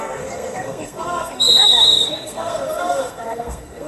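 A short, shrill referee's whistle blast, about two-thirds of a second long, about one and a half seconds in. It is heard over the chatter of spectators around the court.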